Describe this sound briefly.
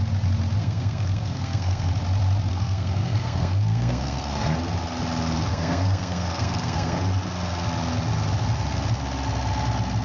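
Citroën B11's 1952 four-cylinder overhead-valve engine idling steadily, running again after standing some forty years.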